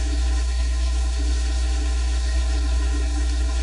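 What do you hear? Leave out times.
Steady low electrical mains hum with an even hiss over it, a few fainter steady tones above the hum; no speech.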